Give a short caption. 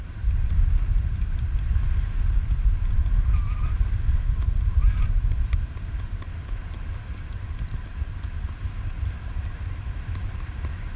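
Wind noise from the airflow of paraglider flight buffeting the camera microphone, heard as a low rumble.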